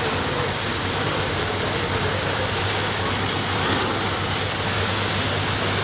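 Several fire hoses spraying water, a loud, steady rushing hiss, with a steady low hum underneath.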